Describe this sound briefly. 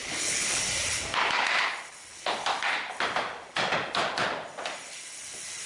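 A hammer knocking on a tapping block or pull bar against laminate floor planks to close their joints: irregular runs of sharp knocks, with a couple of stretches of hissing, rustling noise between them.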